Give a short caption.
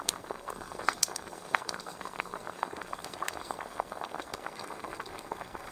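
Soup of duck eggs and vegetables in coconut water boiling hard in a wok: a steady bubbling with scattered sharp pops throughout.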